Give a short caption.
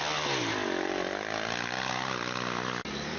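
Off-road engines revving hard under load on a steep dirt climb. First a quad's engine rises and falls in pitch.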